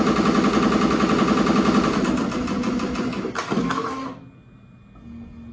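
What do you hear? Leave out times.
Ricoma MT-2002-8S multi-needle embroidery machine running, its needle stitching fast and steadily.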